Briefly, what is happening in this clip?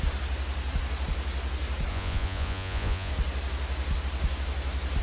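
Steady white noise for soothing a baby: an even hiss over a much stronger deep low rumble that flutters quickly.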